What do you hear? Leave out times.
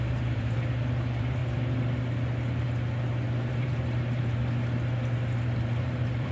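Wind blowing through trees and fallen leaves outside a window screen: a steady rushing noise over a constant low hum.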